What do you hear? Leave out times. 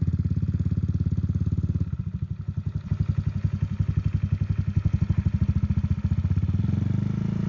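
Honda Vario 150 scooter's single-cylinder four-stroke engine running through an aftermarket Balera racing exhaust with a stainless steel silencer packed with glass wool.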